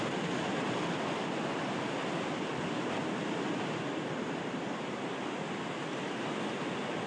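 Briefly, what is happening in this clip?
Atlantic surf breaking and washing over rocky granite shore.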